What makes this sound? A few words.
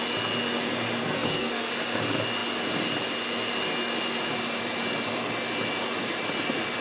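hand mixer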